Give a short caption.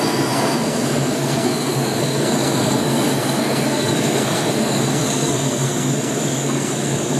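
Cockpit noise inside a T-38 Talon: a steady rush of air and low hum under the high whine of its twin J85 turbojets.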